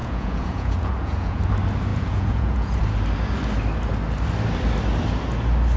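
Steady rumble of city street traffic, growing louder about five and a half seconds in.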